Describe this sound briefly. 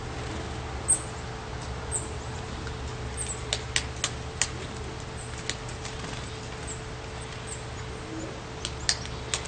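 Backyard ambience: a steady low rumble with a faint steady hum.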